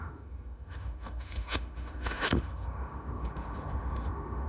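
Plastic playing cards being handled and flipped through, with light rustling and a few sharp card snaps, the loudest about two and a half seconds in.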